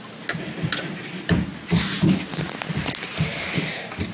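Light plastic clicks and knocks from a LEGO brick model being handled, with soft handling rumble and a sharper click about three seconds in.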